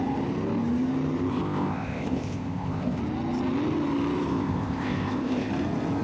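Several BriSCA F1 stock cars' V8 engines running together on the track, their pitch rising and falling as the drivers rev on and off the throttle.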